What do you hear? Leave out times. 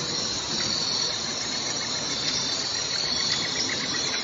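Steady, high-pitched insect chorus of crickets trilling.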